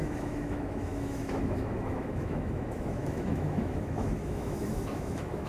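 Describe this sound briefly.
Running noise heard aboard the motor car of a Kintetsu 2610 series electric train: a steady rumble of wheels on rail with clicking over the rail joints.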